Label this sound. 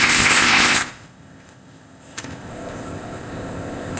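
impact wrench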